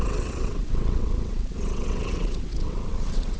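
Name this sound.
cat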